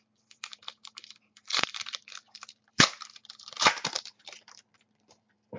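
Hands opening a pack of football trading cards and handling the cards: the wrapper crinkling and the cards clicking in a string of short, sharp crackles, the loudest about one and a half, three and three and a half seconds in.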